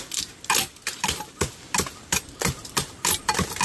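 A hooked sickle-like knife hacking at a green plant stalk in quick, uneven strokes, about four sharp cuts a second.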